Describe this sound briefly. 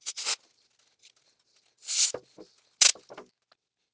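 Quarter-inch ratchet clicking as it drives an M4 tap by hand through a tap socket. Evenly spaced ticks alternate with stretches of rapid pawl clicking.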